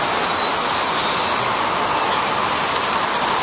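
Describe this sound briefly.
Birds calling in short, high chirps that rise and fall in pitch, repeated irregularly over a steady background hiss.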